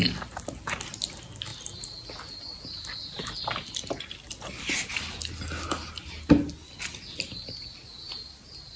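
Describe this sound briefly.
Close-up eating sounds: chewing, with small crackles and clicks as flatbread is torn by hand.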